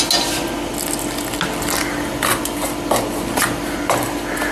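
Steel spoon clinking and scraping against a stainless steel bowl while mixing rice flour dough, a series of separate light taps.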